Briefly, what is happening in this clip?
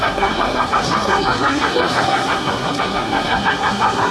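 TT-scale model steam locomotive hauling a train of freight wagons along the track: a fast, even pulsing, with steady high whining tones that step in pitch a few times.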